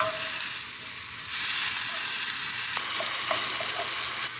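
Ground bison frying and sizzling in a pan, stirred and broken up with a slotted spatula that scrapes and taps the pan now and then. The sizzle gets a little louder about one and a half seconds in.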